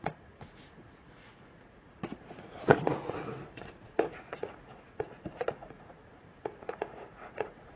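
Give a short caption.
Paper and card packaging being handled.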